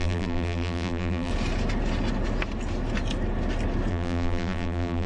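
Car engine idling, heard from inside the cabin as a steady low rumble, with a few light clicks over it.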